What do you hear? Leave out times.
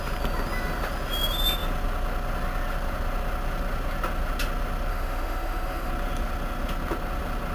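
Irisbus Iveco Citelis 18 articulated city bus's diesel engine running steadily.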